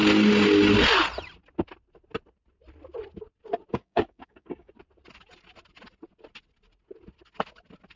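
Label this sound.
power drill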